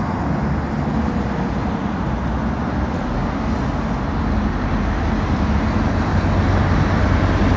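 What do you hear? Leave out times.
Road traffic at a roundabout with the low diesel rumble of a Scania Enviro400 double-decker bus coming round and pulling away.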